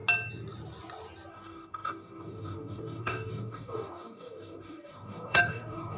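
Hands pressing and folding paratha dough on a floured stone countertop, a soft rubbing and patting. A few sharp ringing clinks cut through it, the loudest just after the start and about five and a half seconds in, with light knocks near the end, over a low steady hum.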